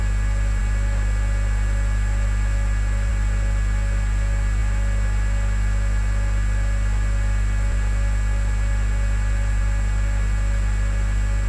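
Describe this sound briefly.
Steady electrical hum: a strong low drone with several thin, unchanging higher tones and a faint evenly pulsing tone, with no other events.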